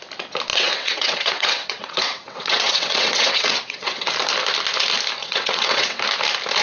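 Plastic packaging crinkling and crumpling as an item is worked out of a clear plastic bag by hand, in irregular rustles with a few sharper crackles.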